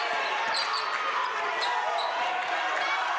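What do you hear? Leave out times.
Basketball dribbled and bouncing on a hardwood gym floor during live game play, with players and onlookers calling out indistinctly, all ringing in a large gymnasium.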